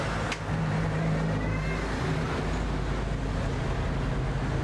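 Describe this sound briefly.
Steady traffic noise from a busy road, with cars passing.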